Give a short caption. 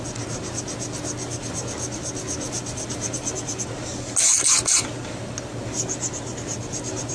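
Fine file scraping in quick, even strokes across the cured acrylic filling in a metal saxophone mouthpiece's bite plate, shaping the tooth-gouge repair flush.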